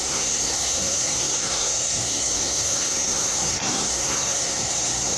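Kitchen faucet running steadily into the sink with an even hiss, and one sharp clink about three and a half seconds in.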